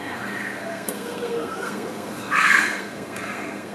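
A crow cawing, with one loud harsh caw about two and a half seconds in and fainter calls before it.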